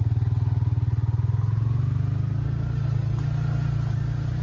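Small motorcycle engine running steadily with a fast, even low pulse while being ridden along a dirt trail.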